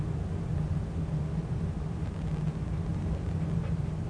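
A low, steady background hum with faint room noise; the marker strokes on the paper make no distinct sound.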